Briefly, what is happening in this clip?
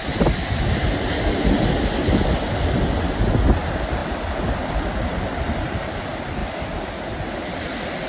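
Ocean surf breaking and washing up a sandy beach, with wind buffeting the microphone.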